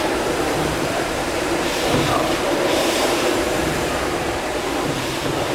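Several Gimson steam beam engines running together in the engine hall. They make a steady mechanical din, with a hiss of steam that swells and fades about every second or two.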